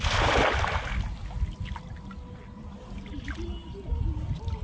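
A weighted cast net landing flat on pond water: a spraying splash and hiss that lasts about a second, then fades to faint trickling.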